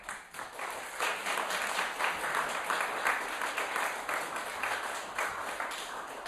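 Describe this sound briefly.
Audience applauding.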